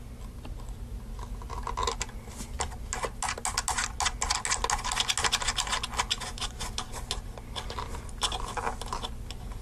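Quick runs of small clicks and scratches from a Polk T50 speaker's plastic binding-post cap being screwed down by hand onto bare speaker wire, busiest about halfway through.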